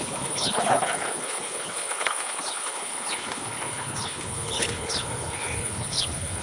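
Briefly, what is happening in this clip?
Steady high-pitched insect trilling in grassland.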